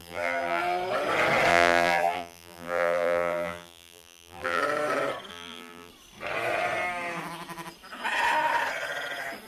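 Several sheep bleating: about five long, quavering bleats that follow one another a second or two apart.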